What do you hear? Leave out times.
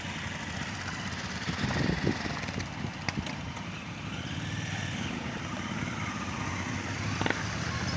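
Several trail motorcycles riding slowly past one after another, engines running at low revs.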